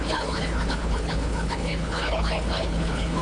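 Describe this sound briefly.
Several people talking in Spanish over a steady low rumble with a faint constant hum beneath the voices.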